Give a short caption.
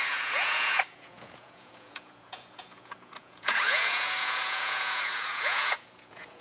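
Cordless drill-driver backing out the bolts that hold the reed boots on a Ski-Doo E-TEC two-stroke engine.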